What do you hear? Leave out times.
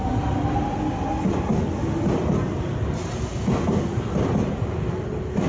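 Electric commuter train running past a platform.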